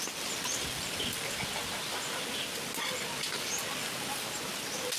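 A few sharp, isolated clicks and taps over a steady hiss, the loudest near the end.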